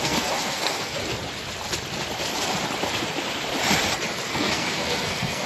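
Sea water washing against a rocky shore, with wind noise on the microphone; a brief louder rush of noise about four seconds in.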